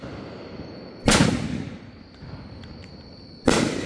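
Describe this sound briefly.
A 500-gram consumer aerial firework cake (Cutting Edge Fireworks 'Honor') firing shells that burst one after another.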